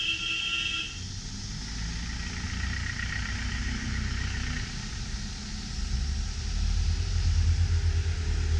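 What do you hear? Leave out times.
Darjeeling Himalayan Railway B-Class narrow-gauge steam locomotive running.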